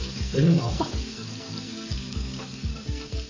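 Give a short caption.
Chopped onions sizzling in hot oil in a metal kadai while a spatula stirs them, scraping against the pan.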